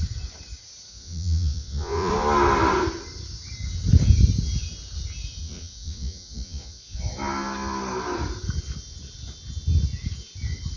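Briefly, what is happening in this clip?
Cattle mooing: two short moos with a strong low pitch.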